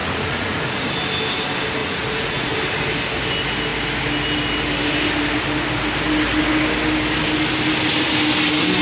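Heavy wind-driven rain pouring steadily, growing a little louder near the end, with a faint steady hum joining about halfway in.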